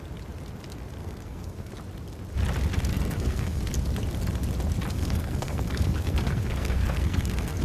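Low rumbling ambience, then about two and a half seconds in a louder rush of open fire in braziers, crackling with many small pops.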